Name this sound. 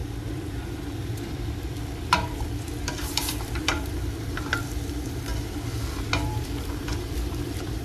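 frying meat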